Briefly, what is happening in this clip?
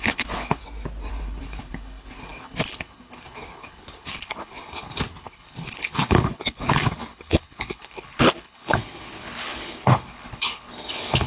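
Knife blade shaving and whittling a wooden block into a tool handle: many short, irregular scraping cuts.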